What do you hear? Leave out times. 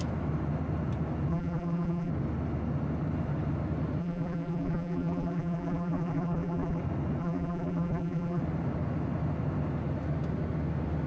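Steady cabin noise of a Boeing 737-800 jet airliner in flight: a constant low rumble of engine and rushing airflow heard from inside the cabin at a window seat over the wing.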